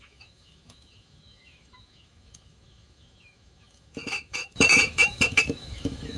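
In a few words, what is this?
dishes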